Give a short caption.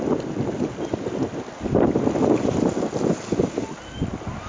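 Small waves washing and splashing over a rocky shoreline in an irregular, surging rush, with wind buffeting the microphone.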